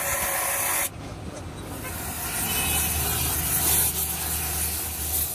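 A grinder's thin abrasive disc grinding cast iron, cut off abruptly about half a second in. Then a gas torch flame hisses steadily over a low hum.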